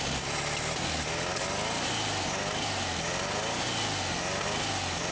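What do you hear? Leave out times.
A 1968 VW Beetle's air-cooled flat-four engine idling on three cylinders.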